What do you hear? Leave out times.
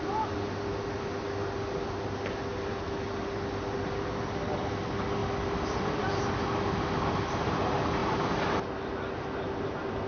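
Open-air football-pitch ambience: players' distant shouts over a steady rushing background and a faint steady hum.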